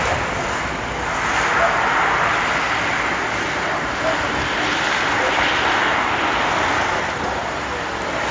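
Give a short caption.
Boeing 777 jet engines running at taxi power, a steady distant rush with wind buffeting the microphone.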